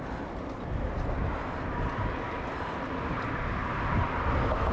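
Wind rumbling on the microphone while cycling, mixed with passing road traffic. A faint steady high whine comes in about two seconds in, and the noise swells near the end.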